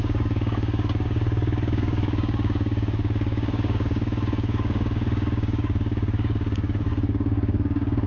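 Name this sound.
ATV engine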